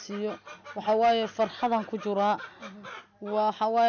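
A woman's voice talking in Somali, in short phrases with brief pauses, and a longer pause about three seconds in.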